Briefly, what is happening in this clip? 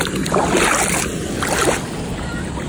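Bare feet splashing and sloshing through shallow water over pebbles, with small waves washing around them.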